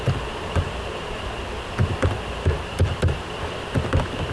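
Computer keyboard keystrokes as letters are typed: about eight separate, uneven clicks, the loudest a little over two and a half seconds in.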